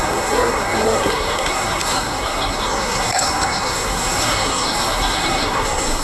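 Outdoor background noise: a steady hiss over a low rumble, with a thump at the very start and a single short knock about three seconds in. It cuts off abruptly to silence just before the end.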